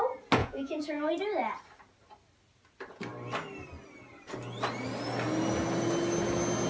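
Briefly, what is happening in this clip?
Dirt Devil Easy Elite SD40010 canister vacuum running.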